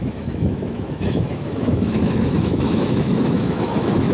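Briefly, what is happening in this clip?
Passenger train coaches of an Indian Railways express rolling past close by, steel wheels running over the rails in a steady rumble as the last vehicle, a luggage-and-generator car, goes by.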